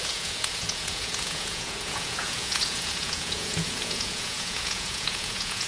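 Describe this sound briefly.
Sliced onions frying in a little hot oil in a frying pan: a steady sizzle with scattered small crackles and pops.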